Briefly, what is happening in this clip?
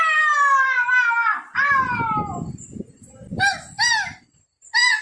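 A man imitating a rooster with his voice.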